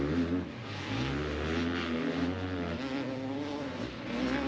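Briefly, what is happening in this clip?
Enduro dirt bike engines revving hard, rising and falling in pitch as riders work up a gravel climb.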